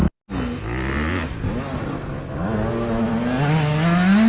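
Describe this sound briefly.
Dirt bike engine running under throttle as it is ridden, its pitch rising and falling as the revs change. The sound is broken by two short silent gaps.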